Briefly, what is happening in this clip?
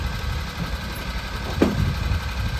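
Utility vehicle engine idling steadily with a low rumble.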